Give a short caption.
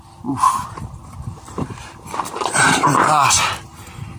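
Steel pry bar and a brake pad worn down to its steel backing plate clinking and scraping against the caliper carrier of a Ford Transit's front disc brake as the outer pad is levered out. Repeated light metallic clicks and knocks.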